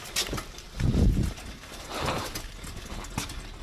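Metal hand truck rolling over concrete paving stones, its wheels and frame clattering in irregular knocks, with one heavier thud about a second in.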